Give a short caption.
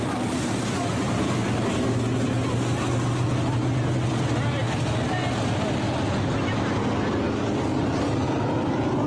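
Modified race cars' engines running steadily as the field laps the track.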